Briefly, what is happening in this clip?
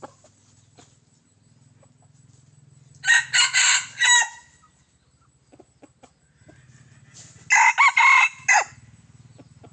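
Young red junglefowl cockerels, about eight months old, crowing.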